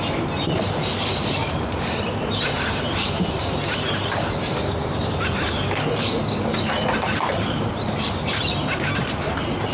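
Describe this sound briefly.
Small birds chirping again and again over quiet outdoor ambience, with a few scattered clicks and knocks.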